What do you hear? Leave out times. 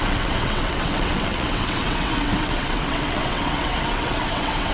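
A diesel multiple unit idles at the platform with a steady low engine drone.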